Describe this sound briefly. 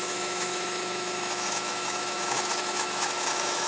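Benchtop drill press motor running: a faint, steady hum.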